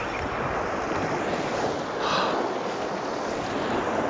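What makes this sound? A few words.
surf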